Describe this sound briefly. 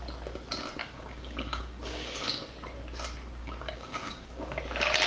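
Close-miked sounds of a person drinking from a plastic cup: irregular swallows and small clicks.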